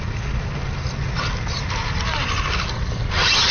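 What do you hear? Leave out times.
Radio-controlled rock crawler's electric motor and geared drivetrain whirring and clicking as it crawls over rock.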